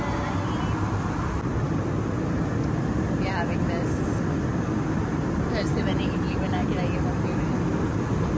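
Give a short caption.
Steady airliner cabin noise in flight, a constant low rush of engine and airflow, with faint voices in the background.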